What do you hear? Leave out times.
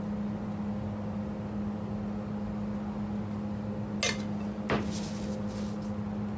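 A paint can and mixing cups handled on a workbench while leftover base coat is poured into clear coat.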